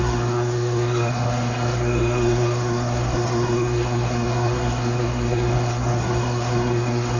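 Okamoto ACC-6.18DX3 surface grinder running under power: a steady machine hum with several constant tones over it.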